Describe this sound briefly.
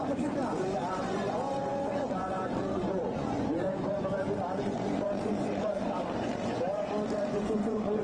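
Several 6–7 horsepower ketinting longtail racing boat engines running flat out together, their overlapping whines rising and falling in pitch as the boats race and pass.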